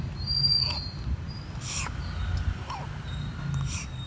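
Five-day-old baby feeding from a milk bottle: faint sucking and swallowing clicks about once a second.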